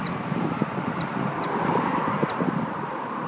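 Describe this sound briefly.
Hummingbird chipping.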